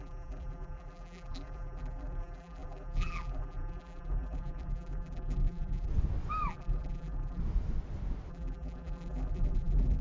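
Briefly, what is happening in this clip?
Wind buffeting the microphone in gusts as a loud low rumble.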